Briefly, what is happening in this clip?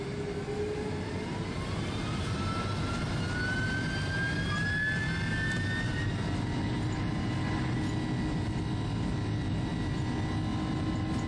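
Boeing 767 turbofan engines heard from inside the cabin over the wing.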